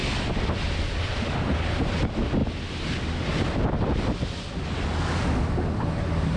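Heavy wind buffeting the microphone over the rush of choppy water along the hull of a small aluminium boat under way, a Stabicraft 2050 Supercab, a steady, noisy din.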